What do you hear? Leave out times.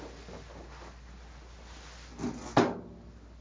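Several short knocks and clunks.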